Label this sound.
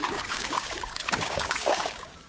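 water splash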